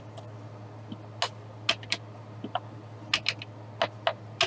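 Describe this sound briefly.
Clear acrylic stamp block tapping against an ink pad and down onto card stock: about fifteen sharp, irregular clicks.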